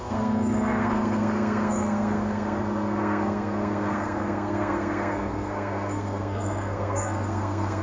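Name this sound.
engine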